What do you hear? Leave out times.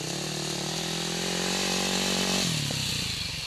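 Enduro dirt bike's engine approaching at steady revs and growing louder.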